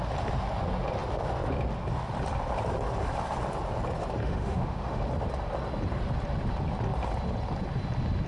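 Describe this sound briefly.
Wind buffeting the microphone of a camera mounted on a trailered fishing boat, over a steady low rumble as the trailer is towed across a gravel yard.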